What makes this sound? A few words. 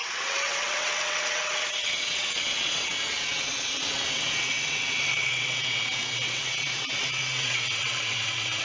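angle grinder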